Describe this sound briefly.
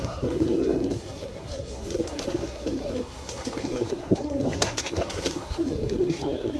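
A flock of domestic pigeons cooing, many low coos overlapping without a break.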